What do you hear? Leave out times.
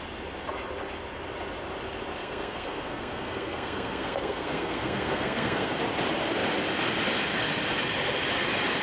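Locomotive-hauled passenger train arriving slowly, Class 33 diesel leading, its coaches clicking over rail joints as they roll past.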